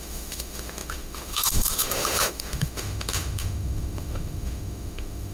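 A child biting into and crunching a crisp chip: a run of sharp crunches, loudest about one and a half seconds in, thinning to a few scattered crunches.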